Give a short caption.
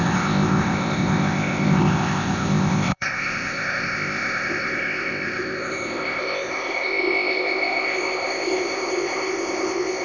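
Electric centrifugal juicer running steadily under load as it juices papaya, a motor hum with a high-pitched whine.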